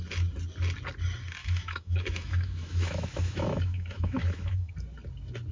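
A person chewing a mouthful of shrimp with closed lips close to the microphone: soft low thuds about twice a second with small wet clicks.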